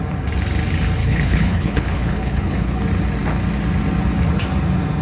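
Steady low rumble of machinery, with a soft hiss that swells for a second or so about half a second in.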